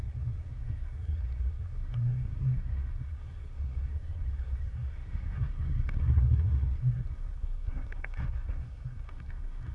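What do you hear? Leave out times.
Airflow buffeting the microphone of a camera on a paraglider in flight.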